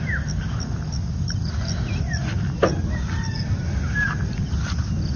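Rural outdoor ambience: scattered short bird chirps and a faint run of evenly spaced high peeps over a steady low rumble, with one brief tap about halfway through.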